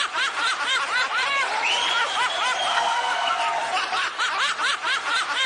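High-pitched laughter: a rapid string of rising-and-falling "ha" sounds, about three or four a second, broken in the middle by one long held note before the laughing resumes.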